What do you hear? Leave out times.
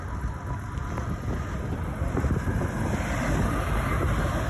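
Volvo FH lorry with a bulk tipper trailer driving past close by.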